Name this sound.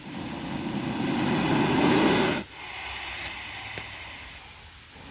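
cobra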